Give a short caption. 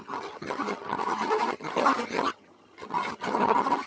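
Light scratching of an edge tool scoring oak.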